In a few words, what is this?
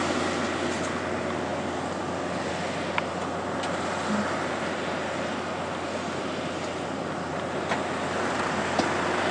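tractor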